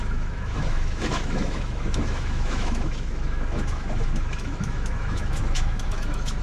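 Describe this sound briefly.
Small motorboat's engine running underway, a steady low rumble with water noise and scattered knocks against the hull.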